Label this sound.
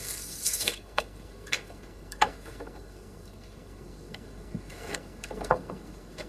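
power tool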